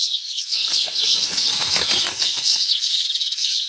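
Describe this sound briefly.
A flock of small birds taking flight.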